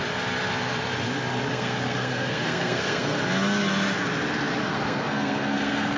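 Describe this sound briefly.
Vintage two-stroke snowmobile engines running and revving as the sleds pull away, their pitch rising and falling throughout.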